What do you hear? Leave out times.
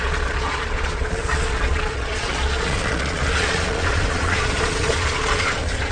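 Suzuki Jimny on the move: steady low engine rumble with a constant hiss of tyre and road noise.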